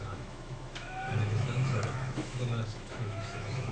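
A man's voice narrating, speaking in steady phrases with short pauses between them.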